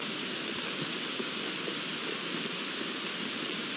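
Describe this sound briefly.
Irregular light clicks and knocks of two young red deer stags' spike antlers as they spar, over a steady hiss.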